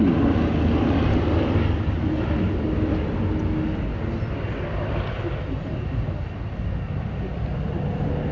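Propeller engines of an Antonov An-2 biplane, with its nine-cylinder radial, and three Aero AT-3 light planes flying in close formation. The sound is loudest at the start as the formation passes and fades away over the next several seconds.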